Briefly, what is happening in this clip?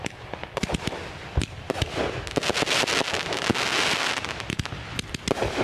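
Consumer aerial fireworks going off shot after shot.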